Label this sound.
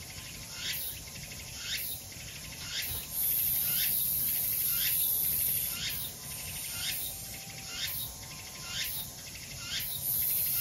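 chirping animal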